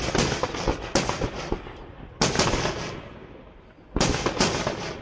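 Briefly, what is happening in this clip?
Aerial firework shells bursting.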